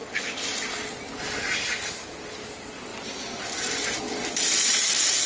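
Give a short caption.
Water from a lawn sprinkler hissing.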